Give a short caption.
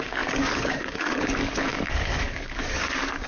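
Mountain bike tyres crunching over a loose gravel fire road, with irregular clicks and rattles from the bike.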